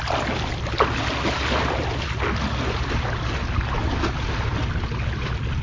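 Water splashing and sloshing around a person floating in a river in a buoyancy vest, with wind rumbling on the microphone and a single sharp click about a second in.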